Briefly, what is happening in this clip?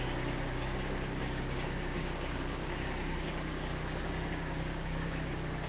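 A few knocks and clicks.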